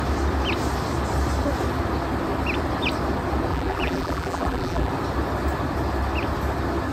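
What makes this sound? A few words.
bird chick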